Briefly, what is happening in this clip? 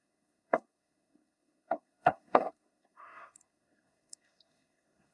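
Wire crimping tool working a red insulated quick-disconnect terminal onto a wire.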